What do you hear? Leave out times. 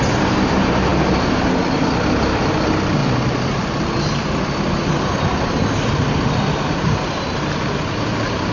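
A coach bus's diesel engine running as the bus pulls away and drives off, its low rumble slowly fading. A few faint short high chirps sound over it.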